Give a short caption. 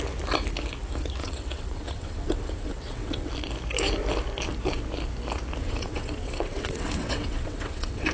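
Close-miked chewing of almond bread topped with flaked almonds: soft, moist chewing with scattered crunches and mouth clicks.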